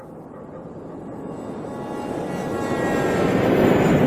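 A dramatic swell in the soundtrack: a dense, rushing crescendo that grows steadily louder, building to the episode's end.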